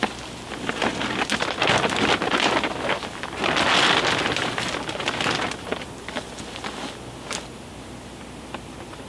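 A plastic tarp rustling and crinkling as it is hauled over a ridge pole and draped, a dense crackle full of small clicks that builds, is loudest about three and a half seconds in, then thins to a few scattered crackles.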